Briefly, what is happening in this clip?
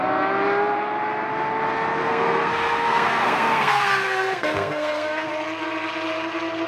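Porsche 992 GT3's flat-six engine running hard through prototype street headers and a loud muffler as the car accelerates.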